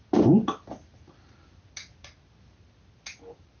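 A short vocal sound about a third of a second in, then three faint clicks as the push button of a small battery-powered camping lantern is pressed and held to switch it on.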